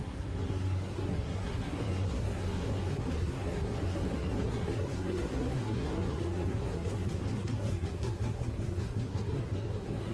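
Cockpit noise of a Boeing 777-300 on its takeoff roll at takeoff thrust: a steady rumble with a rushing hiss over it.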